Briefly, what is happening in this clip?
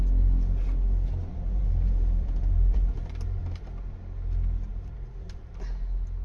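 A low rumble that swells and fades, with a few faint clicks from hands working at the car door's exposed wiring and connectors.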